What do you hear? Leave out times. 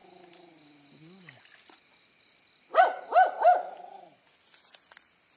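A dog barking in short volleys.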